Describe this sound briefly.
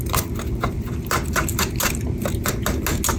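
Plastic fork mashing canned whole sardines in a metal can.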